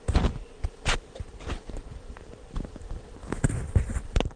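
Handling a matchbox: the box is picked up, slid open and a match pulled out, heard as a series of clicks, taps and rustles, with a brief scratchy hiss near the end.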